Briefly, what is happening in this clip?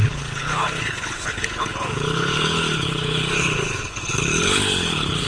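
A dirt bike's engine some way off.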